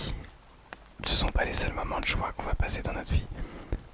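A man whispering right into the microphone, a short breath at the start and then about two seconds of whispered French, with breath pops and small mouth clicks picked up close up.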